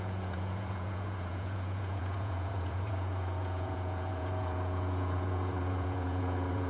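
A steady low machine hum, like a motor or fan running, with a faint even hiss over it.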